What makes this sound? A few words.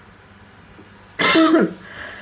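cough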